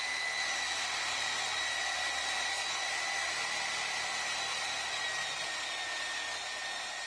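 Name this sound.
electric drill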